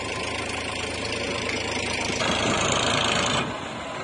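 Tractor's diesel engine running with a knocking beat, getting louder for about a second a little past halfway before dropping back.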